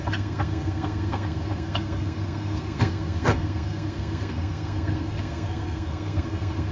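Lettuce and tomatoes tipped into a black cast-iron pot of vegetables and turned with a wooden spatula: a few light taps and clicks, then a knock and a sharper click about three seconds in, over a steady low hum.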